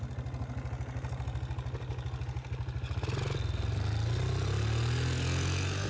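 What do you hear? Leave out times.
Small motorbike engine idling with an even, rapid chug.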